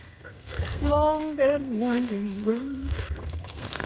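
A person's drawn-out vocal sound with no words, one long wavering note from about a second in until about three seconds, sliding slowly lower, with a few faint crackling clicks.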